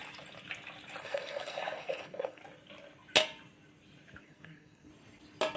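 Milk pouring from a steel pan through a plastic mesh strainer into a plastic jug: a faint liquid trickle that tails off after about two and a half seconds. A sharp click follows, and two more clicks come near the end.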